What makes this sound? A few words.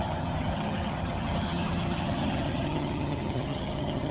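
vehicle engine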